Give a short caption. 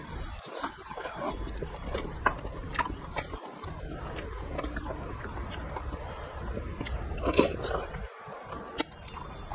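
Close-miked mouth sounds of eating by hand: wet chewing and smacking, with sharp clicks scattered throughout.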